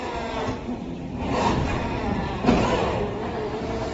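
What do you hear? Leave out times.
Power liftgate of a 2017 Chevy Equinox LT driven by its electric power strut: a faint steady motor whine as the gate moves.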